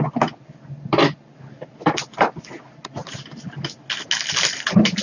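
Baseball trading cards being handled and flipped through: a series of short slides and clicks, thickening into a denser rustle over the last second and a half.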